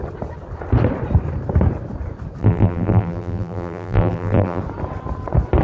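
Aerial fireworks shells bursting: about nine sharp bangs at uneven intervals.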